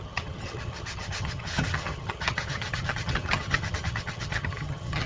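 Serrated knife sawing through a Basque cheesecake's firm, burnt top crust: a run of short rasping, crackling scratches, with one sharper knock a little under two seconds in.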